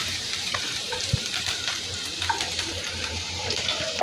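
Chopped garlic frying in a little hot oil in a kadai: a faint, steady sizzle with scattered light crackles. There is a brief louder sound near the end.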